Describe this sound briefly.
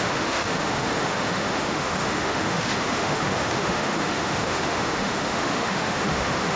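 Steady rushing of running water.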